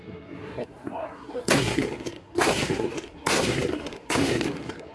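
Civil War field cannons firing one after another: four booms under a second apart, each trailing off in a long rumble.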